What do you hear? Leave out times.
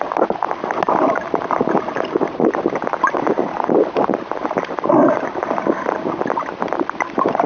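Muffled underwater sound of moving water, sloshing and gurgling, with many irregular small knocks and swells as the net is worked free of the coral.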